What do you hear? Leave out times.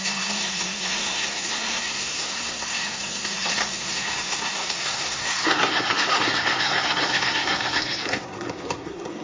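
Metalworking machines in turn.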